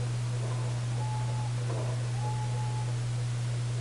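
A steady low hum with faint room noise, broken twice near the middle by a faint, short, steady high tone.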